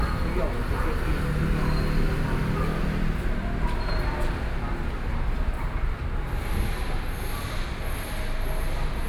Sec., Chang'an E. Rd., Zhongshan Dist. - soundwalk
walking on the Road, Traffic Sound, Motorcycle Sound, Pedestrians on the road, Various shops voices, Binaural recordings, Zoom H4n+ Soundman OKM II